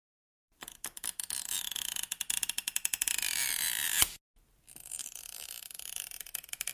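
Adhesive strip being stretched and pulled out from under an iPhone SE (2020) battery with tweezers: a rapid crackling of small clicks and creaks that grows denser, ending in a sharp snap about four seconds in. After a short gap a second strip starts crackling as it is pulled.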